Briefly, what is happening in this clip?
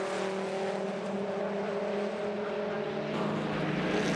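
Several racing car engines at high revs, one after another, passing on a circuit. Their pitch rises through the gears and drops back on shifts and downshifts.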